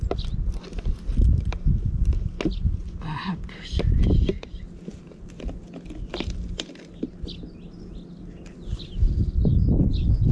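Gusts of wind rumbling on the microphone, with knocks and crinkles from a plastic bottle being handled as it is fitted to a birch-sap tapping tube. A few faint high chirps come near the end.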